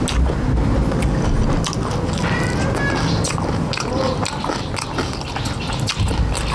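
A person chewing and crunching food close to the microphone, with many sharp, irregular crisp bites and mouth clicks. The food is Khmer rice noodles with raw green vegetables.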